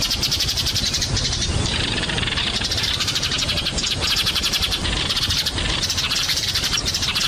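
Eurasian tree sparrows chirping in a dense, continuous chatter of rapid overlapping chirps, over a low background rumble.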